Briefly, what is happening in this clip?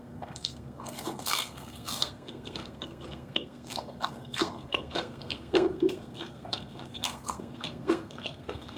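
Close-miked eating of Korean snack food: a person biting and chewing.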